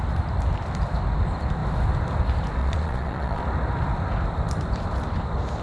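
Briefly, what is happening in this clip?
Steady low wind rumble on the microphone.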